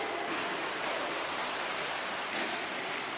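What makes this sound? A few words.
water splashing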